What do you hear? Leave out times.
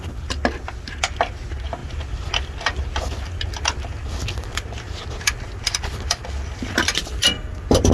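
Hand ratchet working a bolt loose on the truck engine's crankcase filter housing.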